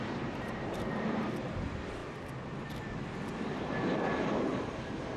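Airbus A320-214's CFM56 jet engines at low landing thrust as the airliner flies low over the runway in its flare, with a thin high engine whine over the steady rush. The noise swells to its loudest about three-quarters of the way through.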